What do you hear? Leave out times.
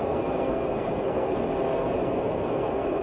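Small multirotor drone's electric motors and propellers humming steadily at an even pitch, with no change in level.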